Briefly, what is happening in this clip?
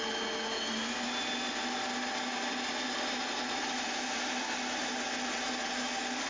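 Electric stand mixer running steadily, its beater whipping butter, sugar and eggs into cake batter with a constant motor hum.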